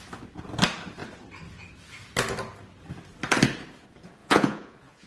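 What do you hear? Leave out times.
Packing tape being cut and pulled off the top of a large cardboard box, with the cardboard flaps handled: a string of short, irregular scraping and tearing noises.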